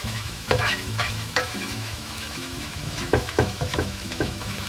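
Scrambled eggs frying in oil in a nonstick pan on low heat, with a spatula stirring and chopping them small: an irregular series of short scrapes and taps of the spatula against the pan over a soft sizzle.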